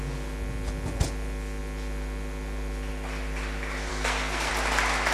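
Steady mains hum in the microphone and sound system: a low electrical buzz with many evenly spaced overtones. There is a faint click about a second in, and soft room noise rises in the last two seconds.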